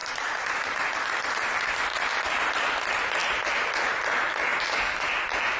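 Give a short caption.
Audience applauding in a large theatre.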